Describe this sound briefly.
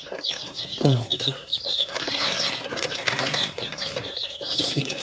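A crowd of newly hatched chicks peeping continuously: a dense chorus of short, high cheeps, each falling in pitch. A few sharp knocks come through.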